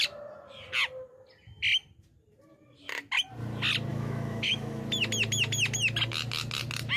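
Javan myna (jalak kebo) calling: a few sharp, separate squawks, then from about halfway a fast chattering run of arched whistled notes, about five a second. A low steady hum lies underneath from about halfway.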